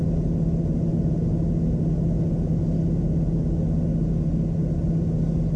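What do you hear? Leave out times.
Cabin noise inside a Boeing 737-700 taxiing, its CFM56-7B engines at idle: a steady low drone.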